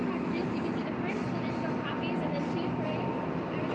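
Indistinct background voices over a steady hum and noise, with no distinct events.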